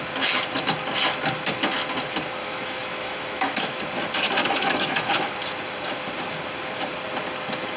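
Hand work inside a Ford F150 door shell: small clicks, taps and rattles of a hand tool and regulator parts against the door's sheet metal, with one sharper click about three and a half seconds in. The handling noises die down after about six seconds, leaving a steady faint hum.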